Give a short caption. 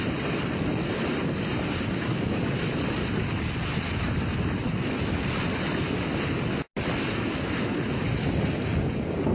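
Steady wind buffeting the microphone over the rush of water past a sailboat's bow while under way.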